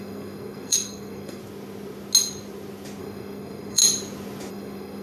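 A metal spoon clinking against a dish three times, about a second and a half apart, each strike ringing briefly, as barbecue sauce is spooned out onto the ribs.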